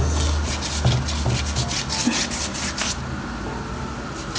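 Pastry brush stroked over oiled phyllo dough sheets in a metal baking tray, a quick run of papery rubbing strokes that stops about three seconds in.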